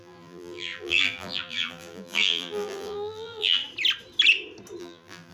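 Caged parrots chirping: a run of about eight sharp, falling chirps that start about half a second in, with a lower held whistle-like call around the middle.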